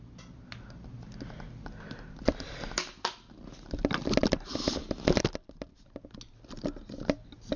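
Handling noise: rustling and irregular sharp clicks, busiest from about two and a half to five and a half seconds in.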